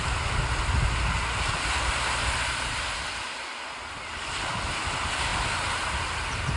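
Wind buffeting the microphone in gusts, easing off briefly about three to four seconds in, over a steady hiss of surf breaking on the beach below.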